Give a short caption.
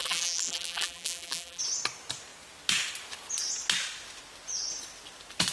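Irregular sharp knocks and snaps of thin dry wood being split and broken by hand into kindling for a small open fire, with a few louder cracks.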